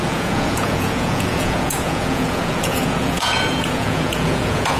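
A few light clinks of kitchen utensils against dishes over a steady low hum, the loudest a ringing clink about three seconds in.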